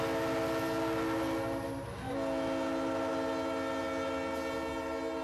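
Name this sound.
train horn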